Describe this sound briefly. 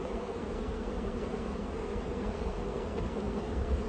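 Honeybees from an opened hive buzzing in a steady, unbroken hum.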